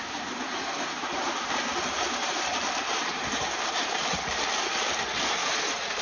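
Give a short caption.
Prewar Lionel O gauge tinplate train running: a steady mechanical rumble and clatter from its motor and wheels on the metal track, with frequent small clicks.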